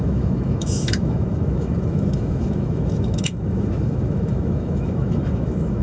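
Steady low rumble of a moving vehicle, with a few short sharp clicks, two of them about a second in, one midway and one near the end.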